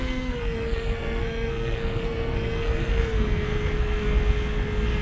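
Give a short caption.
A radio-controlled model seaplane's motor and propeller hum at a steady pitch in flight.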